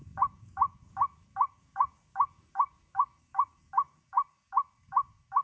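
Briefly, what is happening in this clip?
White-breasted waterhen calls.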